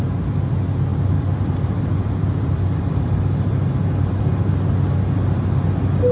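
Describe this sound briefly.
Steady cabin drone inside an Embraer E190 climbing after takeoff: its GE CF34-10E turbofan engines and the airflow over the fuselage, with a strong low hum.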